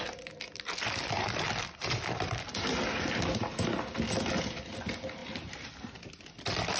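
Plastic zip-lock bag crinkling as a bagful of costume jewellery is tipped out, metal bangles, beads and trinkets clattering and clinking as they spill out. There is a sharp knock just after the start and a louder flurry of rattling near the end.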